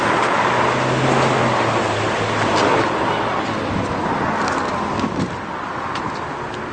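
Steady rushing outdoor noise of passing cars mixed with surf, swelling and fading every couple of seconds, with a low engine hum at the start. A few light clicks come in the second half.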